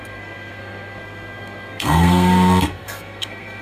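Desoldering gun's built-in vacuum pump buzzing for just under a second about halfway in, sucking molten solder out of a through-hole joint. It stops with a click, followed by a few light clicks.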